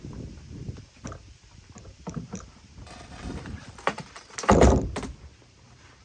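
Old deck boards being pried up: scattered wooden knocks and creaks as the boards are worked loose, with one heavy thud about four and a half seconds in.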